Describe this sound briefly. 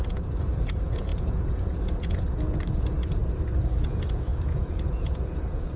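Wind rumbling steadily on the microphone of a camera moving along a paved path, with many irregular light rattling clicks from the moving ride.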